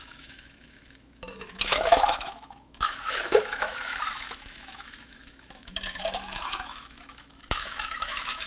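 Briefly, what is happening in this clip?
Rosemary lemonade being ladled from a glass bowl into a tall glass: the liquid splashes and pours in several short spells, with light clinks of glass.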